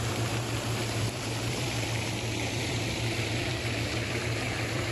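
Floating pond fountain spraying, a steady rush of water falling back onto the pond, with a steady low hum underneath.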